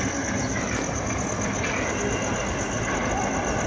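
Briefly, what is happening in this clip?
Crickets chirping in a steady, pulsing high trill.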